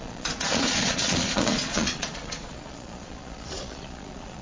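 Clams bubbling in broth in an aluminium frying pan, with clinks of a spoon against pan and shells for about two seconds, then a steady kitchen hum with a brief sip near the end as the broth is tasted from the spoon.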